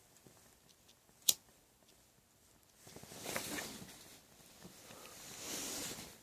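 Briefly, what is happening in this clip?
Homemade wax gasification stove burning under a pot of water.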